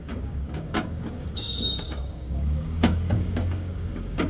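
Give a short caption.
Light clicks and taps of wires and a small metal strip being handled against a microwave oven's magnetron and sheet-metal chassis.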